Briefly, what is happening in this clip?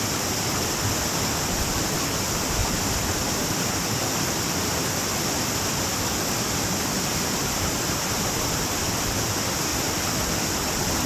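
Stream water rushing steadily over rocks in a small cascade, with a steady high-pitched hiss above it.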